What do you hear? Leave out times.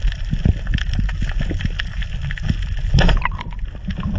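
Water heard through an underwater camera.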